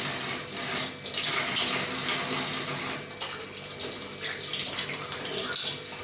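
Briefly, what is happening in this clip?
Tap water running into a stainless-steel kitchen sink while hands are soaped and rubbed under the stream, with uneven splashing.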